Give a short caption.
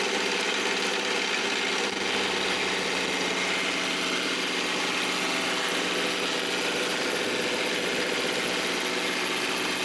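Mill/lathe combination machine running its milling spindle while an end mill cuts a metal block: a steady motor whine mixed with cutting noise.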